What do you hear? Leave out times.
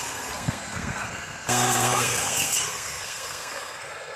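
Petrol brush cutter engine revving up in three bursts and sagging back between them as its blade cuts through tall fodder sorghum stalks, with a few sharp clicks from the blade striking stalks.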